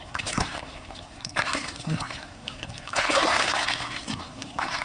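Hands sloshing and splashing in shallow muddy water while groping for catfish, in short uneven splashes, with a longer, louder burst of splashing about three seconds in.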